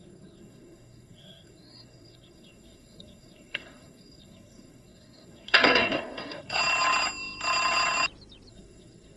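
A doorbell rung in two bursts, each under a second, about six and a half seconds in, just after a short rustling noise. Birds chirp faintly throughout.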